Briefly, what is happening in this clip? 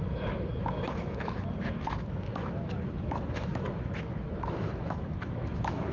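Small rubber handball being struck by hand and smacking off a concrete wall and pavement during a one-wall handball rally.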